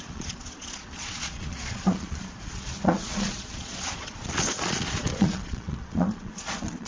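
Thin plastic courier bag crinkling and rustling as it is handled and pulled open, with several dull knocks from handling in between.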